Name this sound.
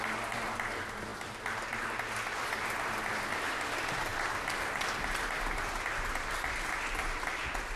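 audience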